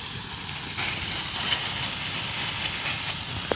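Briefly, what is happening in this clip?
Crab and squid cooking in a wok over an open wood fire: a steady hiss with scattered crackles and pops, and scrapes and clinks of a metal strainer-ladle against the wok as it is stirred.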